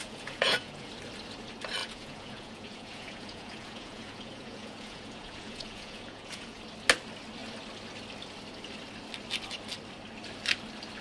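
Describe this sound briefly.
A cleaver and knife knocking on a wooden chopping block while giant river prawns are cut.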